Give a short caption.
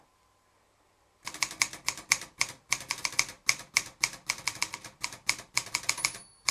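A 1960 Brigitte portable typewriter.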